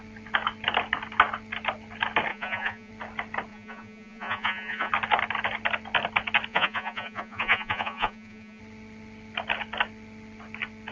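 Typing on a computer keyboard: quick runs of keystrokes in several bursts with short pauses between, the longest run in the middle. A steady low hum runs underneath.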